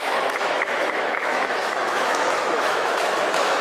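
Audience applauding steadily as the winner of the bout is declared.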